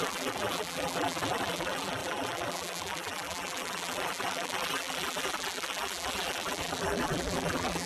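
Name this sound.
sea waves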